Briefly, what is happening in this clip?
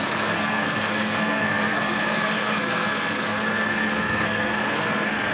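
John Deere 8100 tractor pulling a John Deere 946 MoCo discbine that is cutting hay. The six-cylinder diesel and the spinning mower run steadily under load, with a constant high whine over the drone.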